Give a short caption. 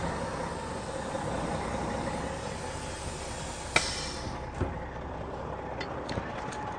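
A cabover semi truck's diesel engine idles steadily.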